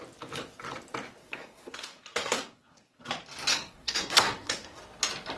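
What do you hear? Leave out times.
Clamping a laminated plywood glue-up: runs of sharp clicks and knocks from one-handed bar clamps being ratcheted tight and boards being handled, coming in several clusters.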